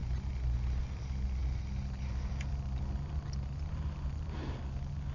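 A steady low engine-like hum, as from motor traffic or an idling vehicle.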